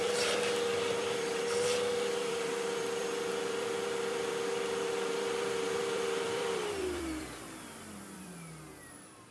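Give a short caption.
Vacuum cleaner motor running steadily with a high whine while the bare hose sucks loose dirt out of a plastic tub, with crackles of grit going up the hose and the pitch wavering as the load changes.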